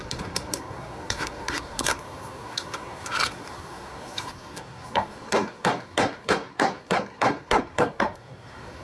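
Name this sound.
chisel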